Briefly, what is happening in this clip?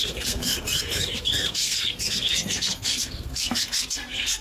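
A flock of budgerigars chattering and warbling without a break, with wings flapping as birds fly about.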